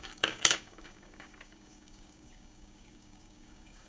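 Two short sharp knocks and brushes about half a second in, as a hand sweeps over a sheet of drawing paper on a table. They are followed by faint handling sounds over a low steady hum.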